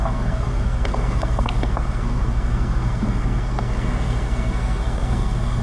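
Steady low rumble of idling truck engines, muffled through a window, with a few faint clicks about a second in and one sharper click near the end.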